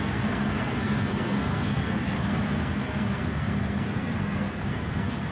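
Steady low rumble of traffic, with a few faint, short, high bird chirps.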